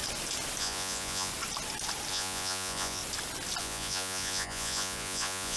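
Wild boar feeding with its snout in dry leaf litter: faint, irregular crunching and clicking of chewing and rooting, over a steady hiss.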